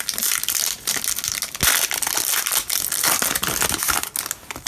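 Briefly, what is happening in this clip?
Foil wrapper of a Panini Excalibur basketball card pack being torn open and crinkled by hand.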